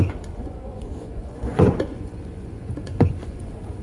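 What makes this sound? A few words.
knock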